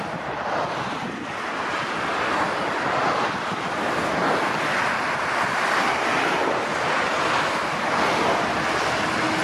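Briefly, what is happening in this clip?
EMD diesel freight locomotive hauling a train of refrigerated containers.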